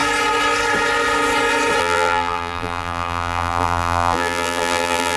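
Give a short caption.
EMD GT46PAC (WDP-4) diesel locomotive honking its air horn: one long blast.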